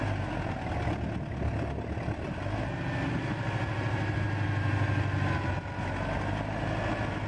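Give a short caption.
Old wheeled tractor's engine running under load while the tractor is stuck in deep snow and its rear wheel spins in place, with a whine that rises and falls in pitch.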